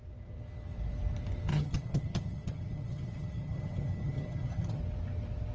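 Steady low machine hum, with a few sharp knocks about one and a half seconds in: knife and fish striking a plastic cutting board as a black porgy is stabbed behind the gills to bleed it.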